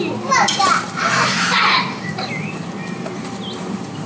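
Toddlers making wordless vocal sounds while playing: a few short calls and a louder breathy cry in the first two seconds, then only small faint sounds.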